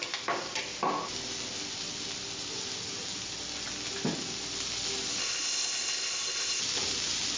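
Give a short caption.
Beef steak searing on a teppanyaki steel griddle.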